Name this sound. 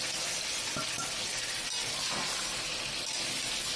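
frying food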